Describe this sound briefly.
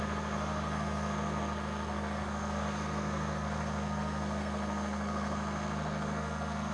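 John Deere 690B excavator's six-cylinder diesel engine idling steadily.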